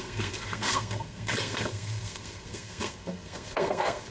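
Pencil scratching on paper as figures are written out, a few short scratchy strokes with pauses between them, the loudest near the end, along with light paper rustling.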